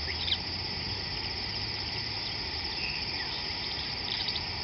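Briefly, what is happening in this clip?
Steady high-pitched drone of insects.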